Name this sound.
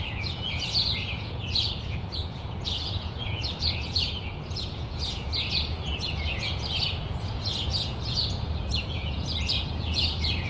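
bird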